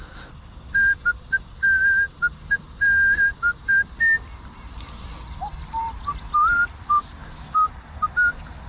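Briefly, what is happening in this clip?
A person whistling a tune.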